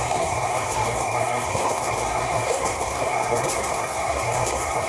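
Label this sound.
stand mixer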